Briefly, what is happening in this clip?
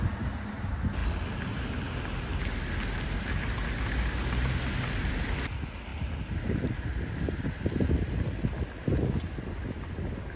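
Outdoor city street ambience: a steady hiss of traffic with wind rumble on the microphone, changing abruptly a couple of times where the shots are cut, with a few irregular low thumps in the later part.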